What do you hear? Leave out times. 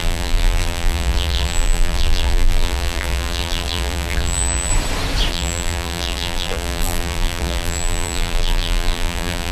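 Steady light rain, with birds chirping.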